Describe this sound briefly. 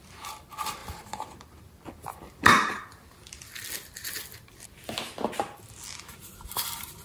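Small plastic containers being shaken and tapped as sequins, star sprinkles and confetti glitter scatter into a glass dish of slime: a run of short, irregular rustling and rattling bursts.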